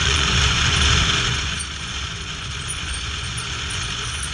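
Steady wind and road noise from a vehicle driving along, heard on a camera mounted on the outside of the vehicle: an even rush with a low rumble, a little louder in the first second.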